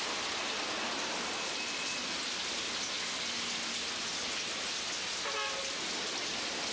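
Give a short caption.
Heavy rain pouring onto pavement, a steady dense hiss.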